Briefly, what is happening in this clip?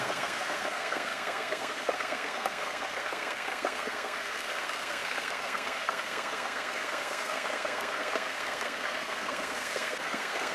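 Whole green coconuts frying in hot oil in a large wok.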